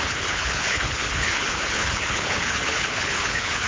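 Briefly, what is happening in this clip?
Steady rain-like hiss, with a clear plastic bag crinkling as it is pulled off a bundle of fern saplings.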